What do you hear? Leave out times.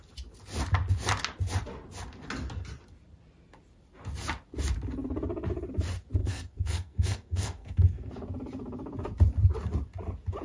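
Pink plastic dustpan and hand brush sweeping hay and droppings off a guinea pig cage floor.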